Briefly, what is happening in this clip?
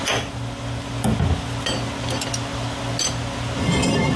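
Scattered metal clicks and clinks of a socket and extension working the oil drain plug.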